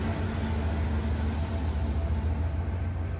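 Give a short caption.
Rear distributed-power locomotive of an empty rock train, a GE C44ACM diesel, passing close by: a steady low diesel engine drone over the rumble of wheels on the rail.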